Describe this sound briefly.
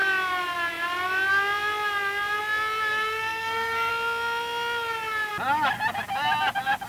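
Police car siren winding up in pitch.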